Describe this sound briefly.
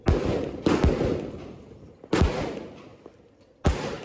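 Aerial fireworks going off overhead.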